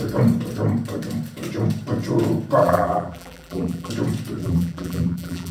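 A man's voice making low, wordless vocal sounds throughout, with a louder call about two and a half seconds in.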